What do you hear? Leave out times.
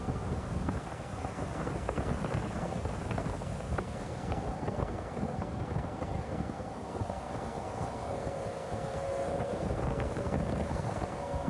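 Motorboat running at speed while towing a tube: a steady engine drone with a few held tones, over the rush of the churning wake and wind buffeting the microphone.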